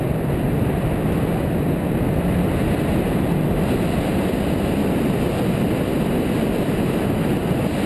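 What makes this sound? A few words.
wind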